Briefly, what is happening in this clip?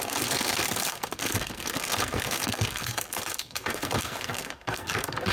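Na! Na! Na! Surprise Sparkle toy packaging being handled and opened.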